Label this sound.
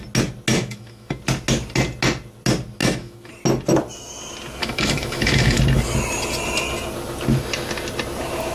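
hammer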